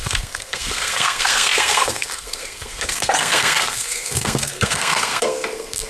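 Hands mixing and squeezing pieces of salmon marinated in lemon juice, salt and black pepper on a large metal tray: irregular squishing and slapping with short clicks and clinks against the tray.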